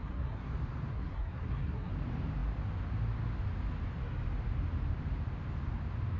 Werden, Essen, Deutschland - essen, abbey church, bells
In Essen Werden an der Abtei Kirche. Der Klang der 4 Uhr Glocken. Im Hintergrund die echoartige Antwort der unweiten evangelischen Kirche und Motorengeräusche der Straße.
At the abbey in Essen Werden. The sound of the 4oclock bells. In the distance the echolike answer of the nearby evangelian church.
Projekt - Stadtklang//: Hörorte - topographic field recordings and social ambiences